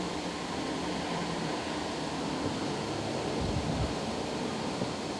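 Steady outdoor background noise, an even hiss with a faint low rumble swelling briefly about three and a half seconds in.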